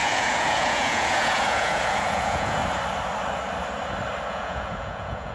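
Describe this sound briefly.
Passenger train of Thello coaches passing through the station at speed.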